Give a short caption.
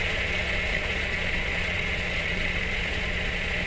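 Mini Cooper S running on the road, a steady engine drone with road and wind hiss.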